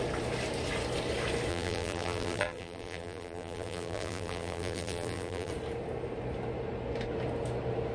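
Boiling water poured from a saucepan over raw chicken pieces in a metal pot, scalding the meat: a steady splashing hiss that eases a little about two and a half seconds in and stops near the end.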